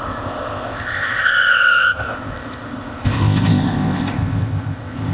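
1965 Plymouth Barracuda on four-wheel drum brakes making a hard test stop: a high tyre squeal of about a second that cuts off suddenly as the car halts. A couple of seconds later the engine revs up and the car pulls away.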